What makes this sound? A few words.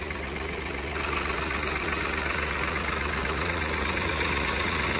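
tractor engine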